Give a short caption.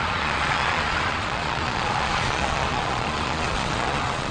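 Sectional steel roll-up garage door being raised, a loud, steady noise without distinct knocks.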